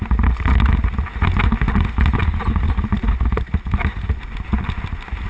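Mountain bike running fast down a rough dirt trail: wind rushing over the microphone, with the bike rattling and knocking sharply over bumps many times.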